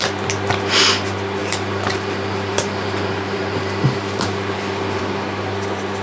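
Steady low hum with a few light clicks and taps from water brush pens being handled, and a brief rustle about half a second in.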